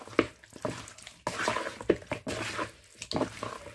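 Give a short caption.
Wooden spoon stirring raw chicken wings in a thick mustard and barbecue marinade in a mixing bowl: irregular wet squelches, slaps and scrapes against the bowl.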